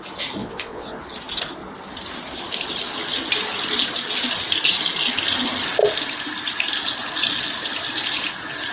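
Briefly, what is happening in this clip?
Kitchen faucet running into a sink as raw chicken pieces are rinsed under the stream, the water splashing off the meat into the basin.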